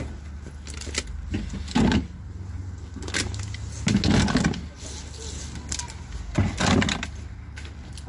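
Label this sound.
plastic bottles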